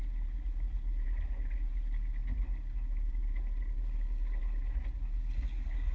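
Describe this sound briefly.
Outboard motor of a fishing boat running steadily, a constant low rumble with a faint steady whine above it.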